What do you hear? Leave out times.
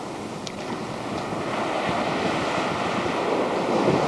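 Ocean surf breaking on a sandy beach, a rushing wash that swells and eases as each wave breaks and runs up the sand.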